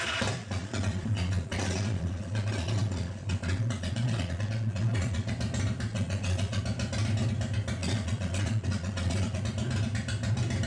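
Custom chopper's V-twin motorcycle engine cranking for under a second and catching, then running steadily with an uneven, pulsing idle; it has just been started cold on the choke.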